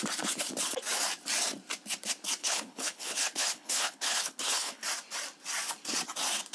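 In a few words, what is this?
trowel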